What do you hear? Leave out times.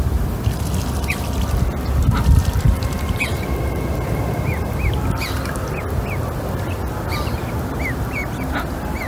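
Ducklings peeping.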